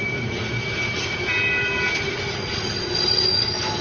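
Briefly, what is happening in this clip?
Double-stack container train of TTX well cars rolling past close by: a steady rumble of steel wheels on rail, with wheels squealing in several high-pitched tones that come and go and change pitch throughout.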